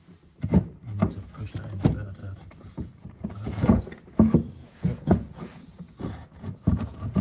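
Irregular knocks, clicks and scrapes, about two a second, from hands working push-fit plastic pipework, a ball valve and timber boards under an opened floor; the loudest knocks come a little after halfway.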